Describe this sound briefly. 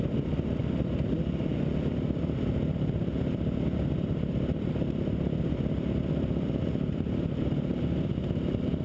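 Several dirt bike engines running at a motocross start line, a steady dense rumble.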